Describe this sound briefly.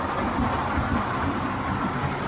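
Dapol OO gauge class 73 model locomotive running on layout track.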